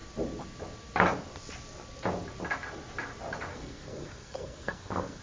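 Pool balls clacking together as a 10-ball rack is set up by hand in a triangle rack: a string of short, faint clicks and knocks, about two a second.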